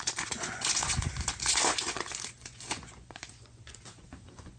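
Foil wrapper of a trading-card pack being torn open and crinkled, loudest in the first two seconds, then fainter rustles and clicks as the cards are handled.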